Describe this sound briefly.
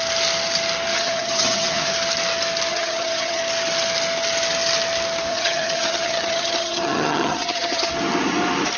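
Vacuum cleaner running with a steady whine while its hose wand sucks up a pile of crushed hard debris. The bits crackle and rattle up the tube.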